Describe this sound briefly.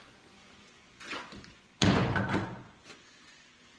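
Tools and metal parts knocking on a 5.9 12-valve Cummins engine.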